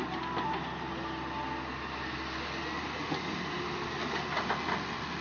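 Daewoo Solar 130W-2 wheeled excavator working, its diesel engine and hydraulics running steadily under load as it digs and lifts soil, with several sharp knocks from the bucket and arm.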